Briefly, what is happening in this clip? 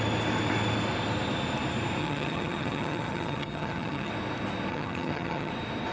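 InterCity 125 high-speed train pulling away, the Class 43 power car's diesel engine working, with a high whine that climbs slightly in pitch. The sound fades steadily as the train draws off.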